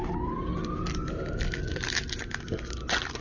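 Trading card pack wrapper crinkling and tearing in a few sharp bursts, the loudest about one and a half and two and a half seconds in. A siren wails faintly underneath, rising for about two seconds and then falling.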